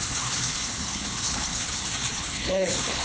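Chicken breasts frying in a pan, a faint steady sizzle and crackle. A short hummed vocal sound comes a little before three seconds in.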